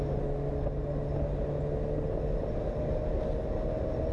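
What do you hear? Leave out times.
Race car engine heard from inside the cockpit at speed, the revs climbing slowly and steadily over road and wind noise.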